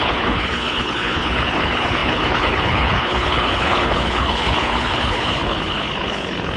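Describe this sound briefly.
Onboard sound of a racing vehicle's engine running hard on a dirt oval.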